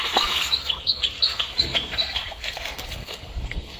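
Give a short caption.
A songbird giving quick runs of high two-note chirps, repeated several times, over wet splashing and squelching as hands dig through thick pond mud.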